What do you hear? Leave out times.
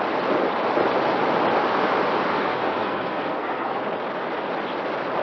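Airflow over the onboard camera of a Mini Talon RC plane in flight: a loud, steady wind rush that swells and eases gently, with a faint steady tone from its electric motor and propeller underneath.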